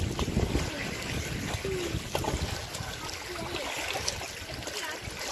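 Shallow sea water lapping and trickling over pebbles at the shoreline where a small dog stands wading, with scattered small ticks through it.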